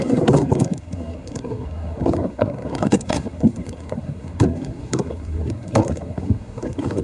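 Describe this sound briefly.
Footsteps crunching on loose gravel, irregular and fairly loud, over a steady low rumble.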